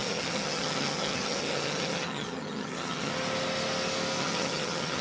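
Compact pressure washer running with a steady motor whine under the hiss of the water spray as it is aimed at a car wheel. It stops briefly about two and a half seconds in, then runs again until shortly before the end.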